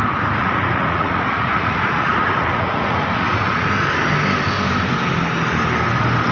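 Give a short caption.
Road traffic on a busy multi-lane street: cars and motorcycles passing in a steady stream, swelling and easing as vehicles go by.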